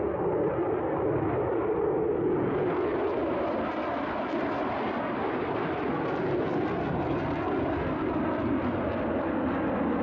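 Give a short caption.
Twin-engine Sukhoi Flanker-family fighter jet flying a display.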